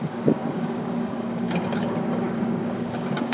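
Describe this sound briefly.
Case mini excavator's diesel engine running steadily under load while it digs soil.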